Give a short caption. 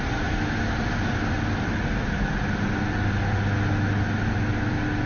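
Loud, steady machinery noise of a pumped-storage hydroelectric plant's running turbine-generator units: a deep hum under an even rushing.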